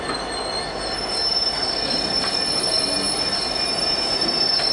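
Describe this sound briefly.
Container wagons of a freight train rolling past close by: a steady rumble of wheels on the rails.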